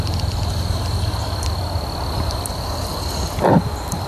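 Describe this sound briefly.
An insect trilling steadily at one high pitch in the background, with scattered clicks and knocks.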